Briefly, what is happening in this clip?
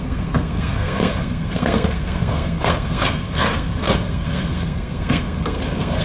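Plastic stretch wrap being pulled and torn off a pallet of cardboard boxes: irregular crinkling and sharp crackles, over a steady low hum.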